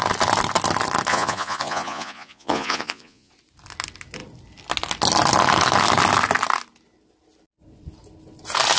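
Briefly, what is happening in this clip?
Dry pasta and snacks crunching and crackling as a car tyre rolls over and crushes them, some of them in aluminium foil trays that crumple under the tyre.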